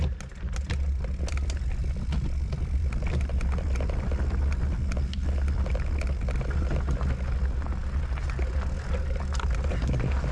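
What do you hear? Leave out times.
Mountain bike riding down a rough, rocky trail: tyres crunching and the bike rattling over rocks and roots in many quick knocks, over a steady heavy rumble of wind on the helmet-camera microphone.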